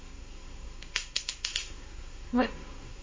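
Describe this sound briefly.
Essence Stay Natural concealer pen's click mechanism being pressed repeatedly to prime it on first use, four rapid bursts of four or five sharp clicks each. The product has not yet come through to the tip.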